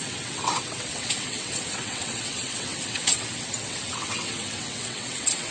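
Sliced onion pieces being dropped by hand into a stainless-steel mixer-grinder jar: scattered light clicks and taps, a few bunched near the end, over a faint steady hiss.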